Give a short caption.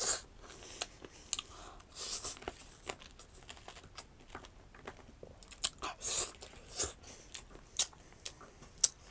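Close-up eating sounds of spicy noodles: repeated short slurps as noodles are sucked into the mouth, between wet chewing and lip-smacking clicks.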